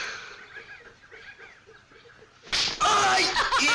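A sharp hand slap about two and a half seconds in, as one player slaps at the other's hands in a hand-slapping game. A woman's loud laughter follows straight after.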